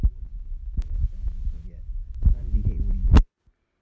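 Low rumbling and thumping noise on the microphone, with a few brief voice sounds near the end. It cuts off abruptly about three and a half seconds in.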